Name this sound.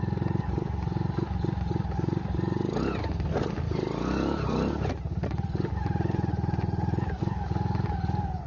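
motorcycle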